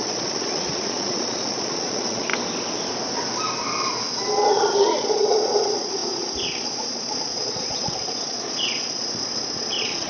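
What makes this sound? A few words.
howler monkey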